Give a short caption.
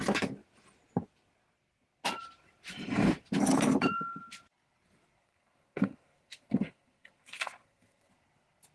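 Irregular metal clinks, knocks and scraping as a wrench works the rusty bolts of a cast iron forge and loose metal parts and a pipe leg are handled and set down on a wooden bench.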